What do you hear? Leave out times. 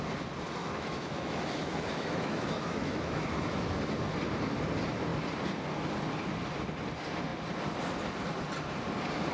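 Rail-pickup train of flatcars with steel rail racks rolling slowly along the track, with a steady rumble and clatter of wheels and steel.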